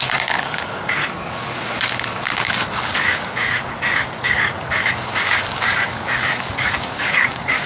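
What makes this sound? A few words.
spray paint can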